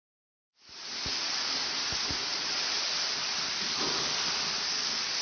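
Steady, echoing noise of an indoor swimming pool hall, with water washing and air handling blended into one even hiss, starting about half a second in. A few short low thumps come in the first half.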